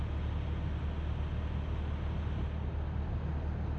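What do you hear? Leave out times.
Heavy diesel truck engine idling steadily.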